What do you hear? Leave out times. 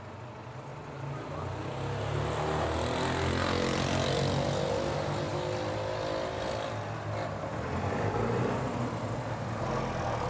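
Street traffic.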